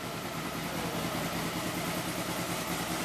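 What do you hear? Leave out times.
Honda VFR800 VTEC's V4 engine idling steadily.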